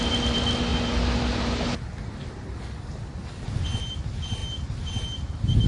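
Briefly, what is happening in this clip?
A sensor cane's obstacle alarm beeping high-pitched, going off when someone is in the cane's path. It gives a fast run of beeps.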